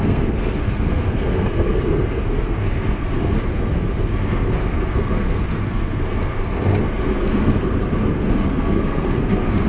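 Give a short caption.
Steady wind rush buffeting an action camera's microphone as a bicycle coasts downhill at speed, mixed with tyre noise on asphalt.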